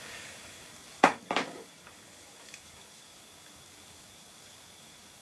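Two sharp clicks about a third of a second apart, from a small hard object being handled, over faint hiss.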